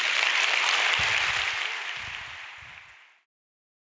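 Audience applauding, fading down and then cutting off abruptly about three and a half seconds in.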